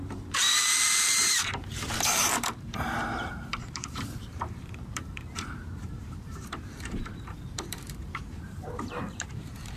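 Cordless drill-driver running for about a second as it backs out a screw from a sliding door's bottom roller housing, then a second, shorter burst. After that come light clicks and scrapes of a screwdriver working the roller housing loose.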